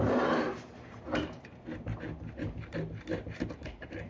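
Knife blade scraping around the edge of a ceramic baking dish, working loose a slab of set sponge candy: a louder scrape just after the start, then faint, broken scratching.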